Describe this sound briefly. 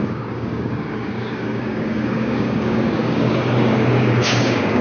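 Diesel engine of a semi-truck pulling an end-dump trailer as it drives past on the street, a steady low drone that grows louder as the truck comes alongside, over tyre and traffic noise.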